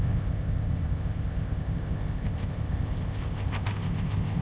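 A vehicle engine idling steadily with a low, even hum, with a few light clinks near the end.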